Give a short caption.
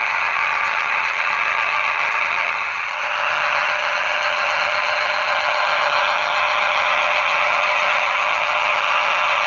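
Sound-decoder diesel engine sound from a consist of Intermountain GP10 model locomotives running together, mixed with the rattle of the models rolling along the track.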